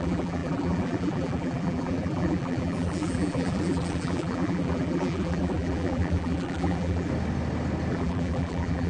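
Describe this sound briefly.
Cummins ISC inline-six diesel of a 1999 Nova Bus RTS transit bus, heard from inside the cabin as the bus drives.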